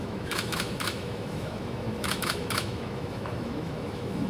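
Camera shutters clicking in two quick runs of three, the second run about a second and a half after the first, over a low room murmur.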